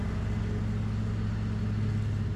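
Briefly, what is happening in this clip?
Toro zero-turn mower running steadily under load, its engine droning with the rush of the mower blades mulching dry leaves.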